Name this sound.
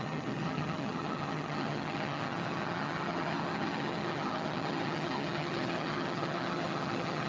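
road traffic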